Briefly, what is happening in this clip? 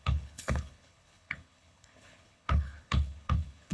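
A knife's red-hot tang being driven down into a wooden handle that rests on a block.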